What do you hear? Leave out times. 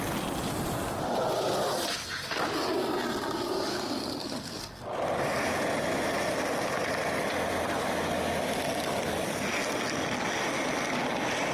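Skateboard wheels rolling over concrete pavement, a steady rumble broken by sharp clacks of the board. The sound changes abruptly several times as one clip cuts to the next.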